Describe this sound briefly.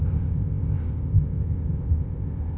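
Steady low rumble of a car being driven, engine and tyre noise.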